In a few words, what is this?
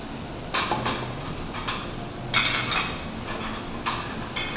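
griddle sizzle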